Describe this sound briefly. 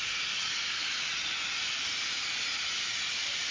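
Narrow-gauge steam locomotive blowing off steam.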